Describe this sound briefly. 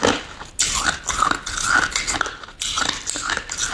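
Crushed ice being bitten and chewed close to the microphone: a loud, rapid run of crunches and cracks.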